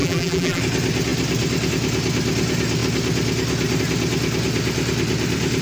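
Boat engine running steadily with a low, rapid, even chug.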